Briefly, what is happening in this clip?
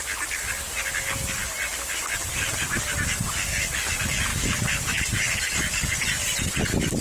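Mallard ducks calling in a quick, repeated run of notes.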